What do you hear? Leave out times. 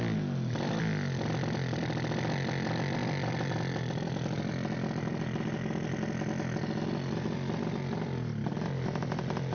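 A modified Honda C70's tuned single-cylinder four-stroke engine (a Honda Grand engine with a Kharisma cylinder block, breathing through an open racing carburettor) running at a steady idle.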